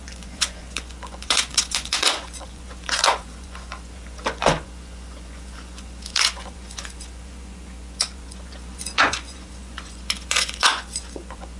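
Irregular sharp cracks and snaps of boiled shellfish shells being broken open by hand to get the meat out, a dozen or so at uneven intervals.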